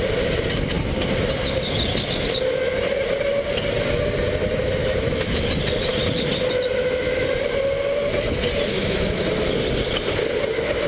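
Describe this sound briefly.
Indoor electric go-kart at race pace heard from on board: the motor's whine rising and falling with speed through the corners, over a constant rumble of tyres and wind on the camera. Brief high tyre squeals come a few times as the kart slides through turns.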